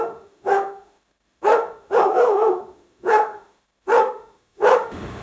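A dog barking, about six or seven barks spaced roughly a second apart, stopping about five seconds in.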